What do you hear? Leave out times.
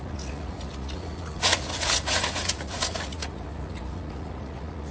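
Steady low hum of a car idling, heard inside the cabin.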